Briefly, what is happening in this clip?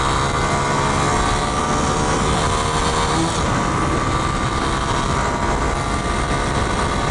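Suzuki GS 150 SE's single-cylinder four-stroke engine accelerating hard off a drag-race launch.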